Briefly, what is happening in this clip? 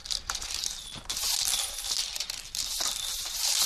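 Plastic hula hoop being spun around a body.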